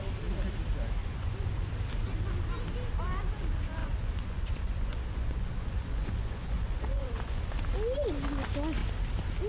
Bernhard-Nocht-Straße
Aus der Serie "Immobilien & Verbrechen": ein kalter Herbstnachmittag.
Keywords: St. Pauli, Wohnen auf St. Pauli
Hamburg, Germany, 31 October 2009, ~15:00